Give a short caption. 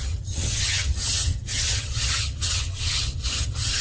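Stiff-bristled deck brush scrubbing wet, soapy concrete paving in repeated scratchy back-and-forth strokes.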